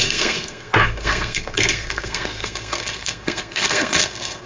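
Trading cards and a card-pack wrapper being handled, with crinkling, rustling and small clicks, and one sharp knock about a second in.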